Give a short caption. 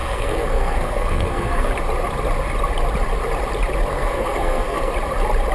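Flowing river water heard underwater through a camera's waterproof dive housing: a steady, muffled rush with faint scattered clicks and crackles.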